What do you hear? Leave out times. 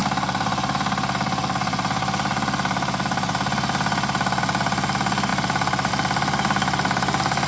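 BCS 853 walk-behind tractor's diesel engine running steadily at about a third throttle while driving a 71-inch dual-action sickle bar mower through hay.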